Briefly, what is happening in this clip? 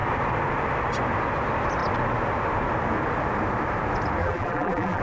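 Eurofighter Typhoon's twin EJ200 turbofans at taxi power: a steady jet rumble with a whine, with a few faint bird chirps.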